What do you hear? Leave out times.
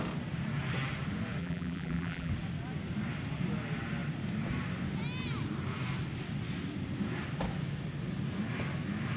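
A steady low engine drone, with faint voices in the background.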